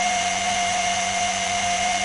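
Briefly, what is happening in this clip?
Blade 300 X electric RC helicopter's motor, drivetrain and rotor blades, heard from a camera mounted on the airframe: a loud, steady whine made of several high tones over a mechanical hum, holding a constant pitch in flight.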